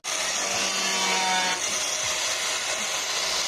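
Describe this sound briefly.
An Isuzu D-Max pickup idling amid street noise.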